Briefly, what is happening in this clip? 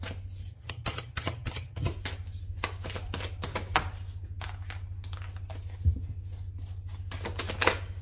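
A deck of tarot/oracle cards being shuffled by hand over and over, the cards flicking and rustling against each other in an irregular patter with a few sharper knocks, until a card drops out of the deck. A steady low hum runs underneath.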